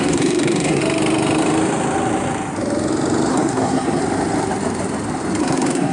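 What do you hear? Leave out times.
Go-kart engines revving as the karts drive past.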